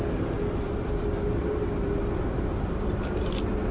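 Boeing 737-8 MAX's CFM LEAP-1B turbofan engines running at low taxi power as the jet rolls along the taxiway: a steady low rumble with a held hum.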